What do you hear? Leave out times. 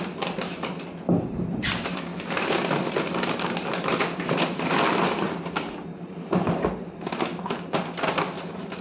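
Brown paper mailer bag crinkling and rustling in long irregular bursts as it is handled and cut open with scissors, over a faint steady low hum.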